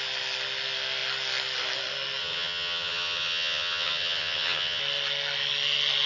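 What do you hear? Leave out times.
Electric toothbrush buzzing steadily as it brushes a dog's teeth.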